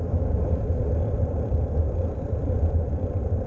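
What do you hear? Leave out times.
Steady wind rumble on a bicycle-mounted action camera's microphone, mixed with tyre and road noise as the bike rolls along, with a few faint ticks.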